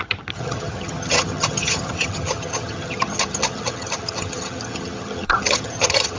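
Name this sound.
chip bag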